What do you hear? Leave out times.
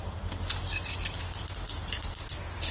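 Handling of a small Eurorack module and screwdriver.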